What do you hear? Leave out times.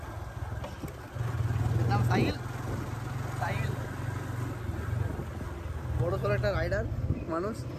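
Motorcycle engine running on the move, with wind rushing over the microphone.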